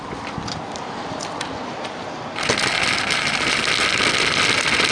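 Outdoor background noise. About two and a half seconds in, it jumps suddenly to a loud, steady hiss.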